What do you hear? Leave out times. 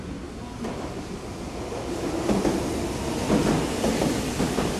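Meitetsu 2000 series μSKY electric multiple unit arriving.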